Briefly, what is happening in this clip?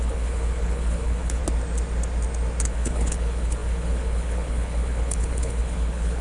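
Steady low electrical hum on the microphone, with scattered sharp clicks in small clusters of computer input: mouse clicks and keystrokes while working in a browser.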